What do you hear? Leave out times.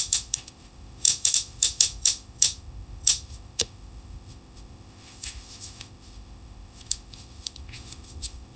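Pawls of a vintage Billings Vitalloy S-1410 half-inch-drive ratchet clicking over the teeth of its gear as the drive square is turned by hand in the open head, showing the gear engaging the pawls. The clicks come in short quick runs with pauses between them.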